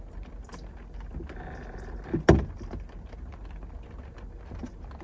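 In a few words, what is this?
water pump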